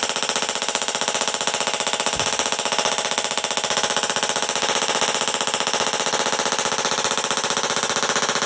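Small handheld Tesla coil firing continuously. Its sparks make a steady, rapidly pulsing electric buzz.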